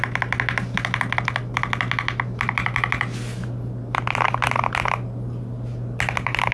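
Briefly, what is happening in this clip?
Feker IK75 V3 gasket-mount mechanical keyboard being typed on: lubed Akko Jelly Black linear switches in a polycarbonate plate.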